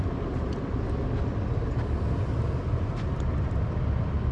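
Campfire burning, with a few faint crackles over a steady low rumble.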